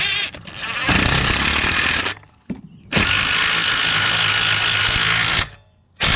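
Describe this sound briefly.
Cordless power tool with a socket running in several bursts.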